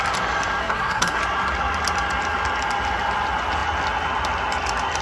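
Model freight train cars rolling past on the track: a steady rumble and hiss with rapid, irregular clicking of the wheels over the rails and rail joints.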